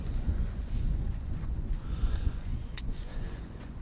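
Wind buffeting the microphone: a loud, unsteady low rumble, with one sharp click about three seconds in.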